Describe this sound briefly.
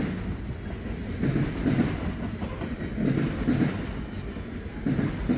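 Freight train cars rolling past, their wheels clicking over the rail joints in a continuous repeating rhythm.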